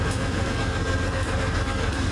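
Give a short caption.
Diesel locomotives of a stopped Amtrak passenger train idling: a steady low engine hum under a held higher tone.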